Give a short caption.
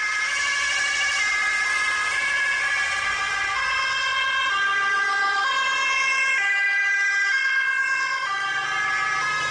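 Several fire engines' two-tone sirens sounding together, each alternating between a high and a low note, overlapping out of step, with a steady tone held under them.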